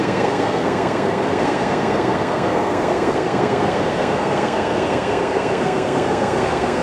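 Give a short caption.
JR East 209-500 series electric commuter train pulling out of an underground station platform and gathering speed, with a steady, loud rumble of wheels on rail. Faint rising whine tones come through as it accelerates away.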